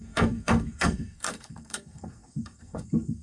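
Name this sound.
chopping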